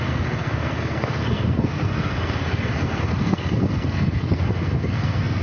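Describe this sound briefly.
Steady traffic and road noise heard from a moving vehicle in city traffic, with wind rumbling on the microphone.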